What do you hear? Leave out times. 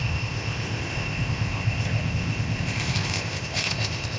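Steady outdoor background.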